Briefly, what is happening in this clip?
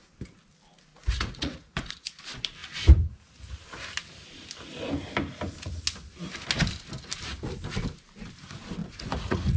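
Irregular thumps, knocks and scuffs of a drawer-type microwave oven being handled and shifted into place at a cabinet opening.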